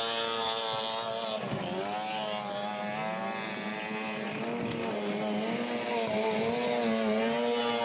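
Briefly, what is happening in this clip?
Several 15 hp outboard motors on racing longboats running together, a loud steady drone whose pitch wavers up and down.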